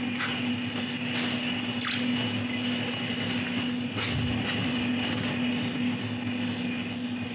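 Budgerigar bathing in an earthenware water pot: wet splashing and squishing as it dips into the water, in short separate bursts, the loudest about three and a half seconds in. A steady low hum runs underneath.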